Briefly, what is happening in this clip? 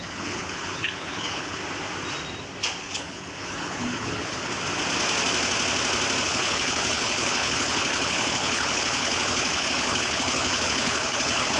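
A 24-head Barudan embroidery machine started from its control panel: a couple of clicks.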